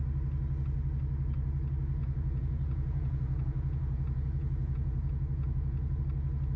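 A car's engine and road noise as a steady low drone, holding the same pitch with no revving.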